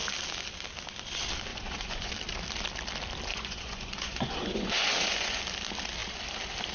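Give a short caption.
Spicy broth bubbling in an iron wok while a metal ladle scoops and pours it out.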